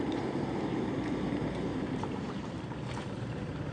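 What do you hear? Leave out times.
Street background.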